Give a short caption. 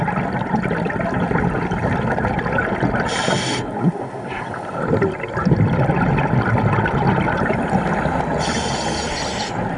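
Scuba diver's regulator breathing underwater.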